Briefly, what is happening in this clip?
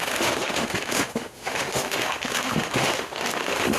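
Clear plastic parts bags crinkling and rustling as they are handled and rummaged through in a cardboard box, with many small crackles and clicks.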